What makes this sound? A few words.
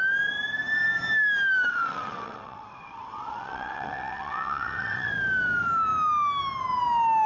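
siren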